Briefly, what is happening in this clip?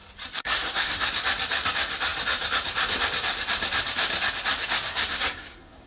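Red carrots being grated by hand on a four-sided stainless-steel box grater: rapid, even scraping strokes.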